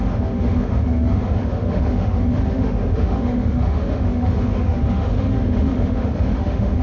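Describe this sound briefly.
Steam rack locomotive of the Snowdon Mountain Railway pushing its carriage uphill, heard from inside the carriage: a loud, steady rumble with droning tones running through it.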